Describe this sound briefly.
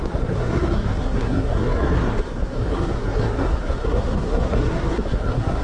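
Motorcycle engine running steadily at cruising speed, with heavy wind rushing over the microphone in a strong crosswind.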